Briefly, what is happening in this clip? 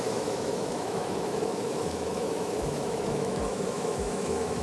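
Quesabirrias sizzling on a flat-top griddle, over a steady mechanical drone.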